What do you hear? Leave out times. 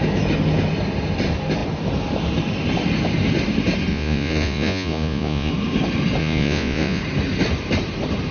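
Passenger coaches of a train behind an electric locomotive rolling past, a steady rumble with rapid clicking of wheels over the rails.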